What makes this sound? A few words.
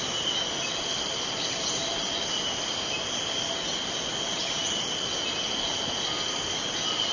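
insects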